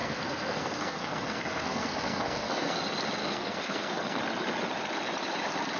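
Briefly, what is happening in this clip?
Battery-powered ride-on toy vehicles running along rough asphalt: a loud, steady whirring and rumbling with faint high squeals.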